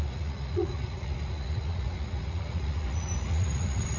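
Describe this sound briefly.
HSB class 187 narrow-gauge diesel railcar running as it pulls into the station on the next track.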